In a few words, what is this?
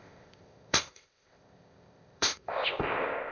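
air rifle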